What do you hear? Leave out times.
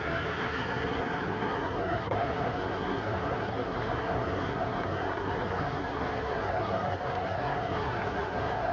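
A heavy truck engine running steadily, starting abruptly.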